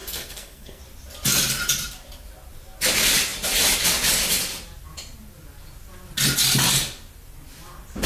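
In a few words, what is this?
toy cars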